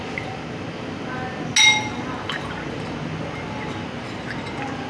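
Metal spoon clinking against a glass bowl while stirring milk: one sharp, ringing clink a little under two seconds in, then a few light clinks.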